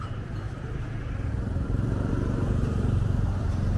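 Road traffic with motorbikes running close by, a low rumble that grows louder about two seconds in.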